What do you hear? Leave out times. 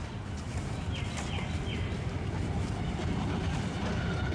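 Sydney Trains Tangara (T set) electric train approaching the station, a low rumble growing steadily louder.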